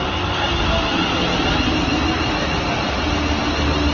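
Class 350 electric multiple unit running into the platform: an even rumble of wheels on rails with a steady high whine.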